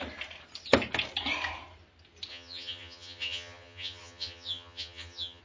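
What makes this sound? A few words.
bird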